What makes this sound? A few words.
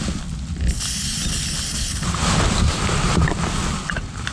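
spray can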